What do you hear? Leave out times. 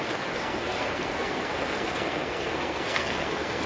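Shallow, rocky stream running fast over stones: a steady rush of water.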